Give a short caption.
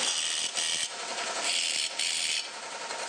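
Workshop machinery running with a steady mechanical hum, broken several times by short bursts of high hissing.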